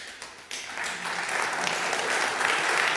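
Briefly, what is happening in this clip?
Audience applauding.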